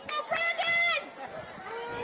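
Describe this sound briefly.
Spectators yelling for runners in a sprint race.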